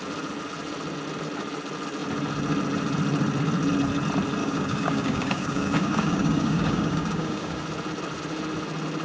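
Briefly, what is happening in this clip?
Miniature railway shunter locomotive's engine running as it travels along the track.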